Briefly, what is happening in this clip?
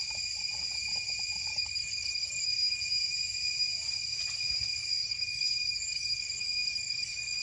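A steady, high-pitched insect chorus drones without a break in the forest.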